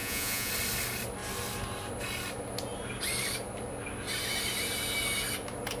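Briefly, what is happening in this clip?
Electric motors and gear drives of a Huina 1580 remote-control toy excavator whirring and whining.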